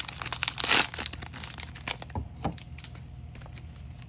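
Foil baseball card pack wrappers crinkling and being torn open by hand, with the loudest rip about a second in and quieter crackling of the wrapper after it.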